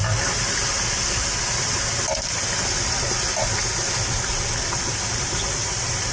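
Hot oil sizzling steadily around onion bondas deep-frying in a steel pan, with a short click about two and a half seconds in as the slotted spoon lifts the fried bondas out.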